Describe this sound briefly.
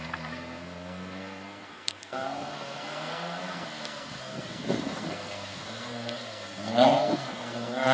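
Rally car engines revving hard through the gears, the engine note climbing and dropping repeatedly.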